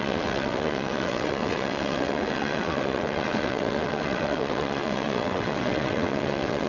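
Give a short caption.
Freight train cars rolling past on the rails, a steady rumble of wheels on track.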